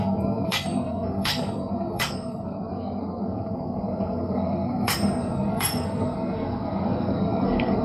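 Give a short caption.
Hand hammer striking a quarter-inch mild steel plate on an anvil, dishing it into a candle cup.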